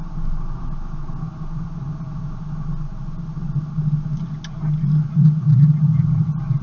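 Car engine and tyre noise on a packed-snow road, heard from inside the cabin: a steady low drone that swells about four and a half seconds in, with a few faint clicks around the same time.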